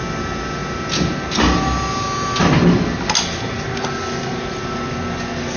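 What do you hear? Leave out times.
Hydraulic press brake under power, humming steadily, with scattered clunks and knocks.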